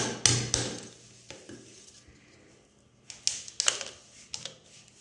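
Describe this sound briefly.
A frozen ice cream bar knocking against the metal hopper of a meat grinder as it is pushed in and breaks, its hard coating cracking.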